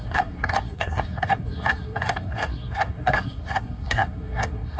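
Ratchet wrench clicking in a steady rhythm, about three clicks a second, as a bolt under the truck is turned.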